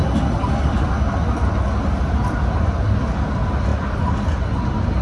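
Light rail tram running along street track as it draws away after passing close by, a steady low rumble of its motors and wheels on the rails.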